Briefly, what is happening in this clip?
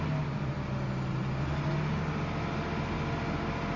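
Hough H80B wheel loader's engine running while the loader drives along, its pitch rising and falling several times as the throttle changes.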